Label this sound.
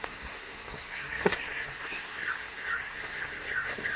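bird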